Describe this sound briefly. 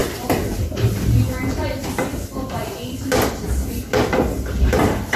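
Indistinct voices in a room.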